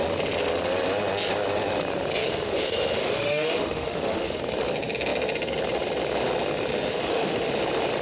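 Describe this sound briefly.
Rotax two-stroke kart engine heard onboard while racing, its pitch dipping into corners and rising again as it accelerates out.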